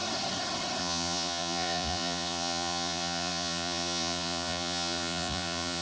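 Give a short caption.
John Deere combine harvester running steadily while cutting grain.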